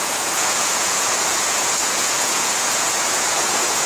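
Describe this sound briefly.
Steady rain falling, with a few sharper drip ticks now and then.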